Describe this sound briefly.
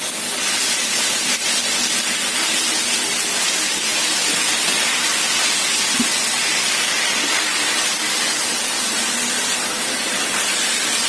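Shredded cabbage and carrot sizzling with a steady hiss in a hot wok as they are stir-fried with a spatula, with a few light knocks of the spatula against the pan.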